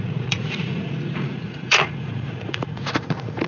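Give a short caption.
Water poured from a plastic bottle into a plastic blender jar of gram flour and spices.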